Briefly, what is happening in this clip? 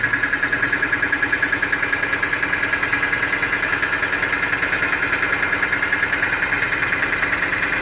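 Piaggio Ape Classic auto-rickshaw's 435 cc single-cylinder diesel engine idling steadily with an even, rapid beat.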